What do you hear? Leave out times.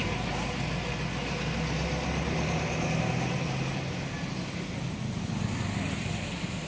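Motor vehicle engines running on the road alongside.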